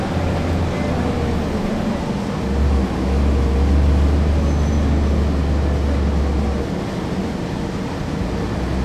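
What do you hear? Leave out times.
1999 Nova Bus RTS's Cummins ISC inline-six diesel engine, heard from the back seat inside the bus.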